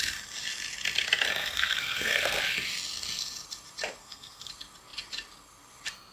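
Sheet of paper rustling and being handled on a work table for a few seconds, followed by several light taps and clicks.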